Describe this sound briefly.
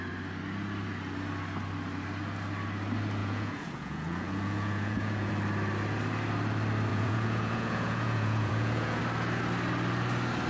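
Diesel engines of modified off-road 4x4s running under load as they crawl up a muddy trail, the engine note stepping up and down with the throttle.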